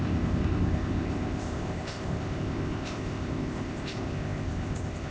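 Cat 2C5000 forklift's engine idling steadily, with a few faint ticks over it.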